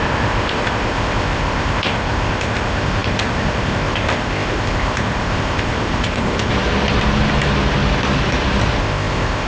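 Keys of a homemade calculator keypad with Gateron Yellow linear mechanical switches being pressed in an irregular run of faint clacks as numbers are keyed in.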